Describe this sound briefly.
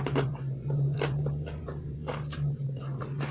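Close-up chewing of a homemade taco with a hard-fried corn shell: a string of crisp crunches and wet mouth sounds, over a steady low hum.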